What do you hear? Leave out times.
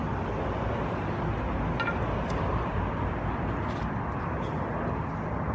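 Steady low rumbling outdoor background noise.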